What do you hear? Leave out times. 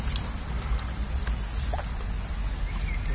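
Water splashing and dripping as a hooked carp is drawn over a landing net at the surface.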